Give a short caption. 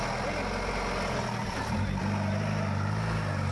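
Off-road competition buggy's engine running under load, its pitch rising and falling as the throttle is worked in the mud.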